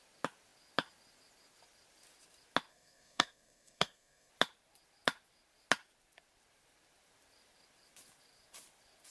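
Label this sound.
knocking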